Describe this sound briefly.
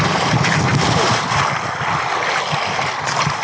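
Wind on the microphone and sea water splashing against a small outrigger fishing boat.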